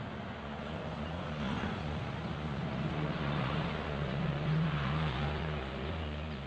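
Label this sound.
vehicle engine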